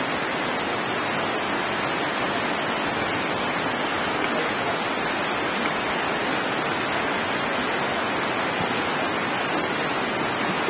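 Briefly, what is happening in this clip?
Steady rush of a fast-flowing creek running over rapids, an even hiss of water.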